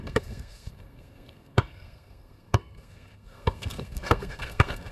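A basketball dribbled on an outdoor hardcourt: single sharp bounces, about a second apart at first, then coming quicker near the end as the player drives.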